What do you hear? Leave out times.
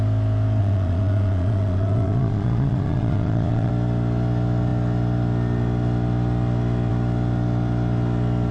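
Vehicle engine running steadily while driving.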